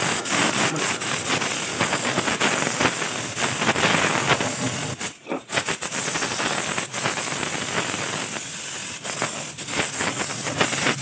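Compressed-air paint spray gun hissing as it sprays, in long bursts with a short break about five seconds in.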